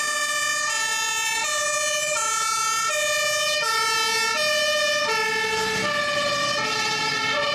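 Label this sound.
fire engine siren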